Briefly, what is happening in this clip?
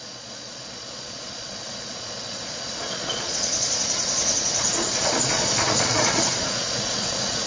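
Steady running of a vertical milling machine, broken by two long hisses of compressed air.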